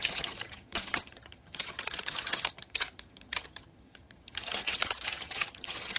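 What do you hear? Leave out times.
Plastic food packaging crinkling as it is handled, in repeated rustling bursts with short pauses between them.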